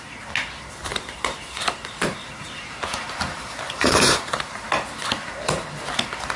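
Playing cards being dealt by hand onto a cloth-covered table: faint, scattered taps as each card lands, with a longer rustle of cards about three and a half seconds in.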